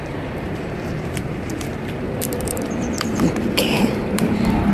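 Scattered light clicks and rustles of latex-gloved fingers handling a freshly picked young lacquer tree shoot and its branch, the sharpest clicks a little after three seconds and at the very end. A faint low hum runs underneath.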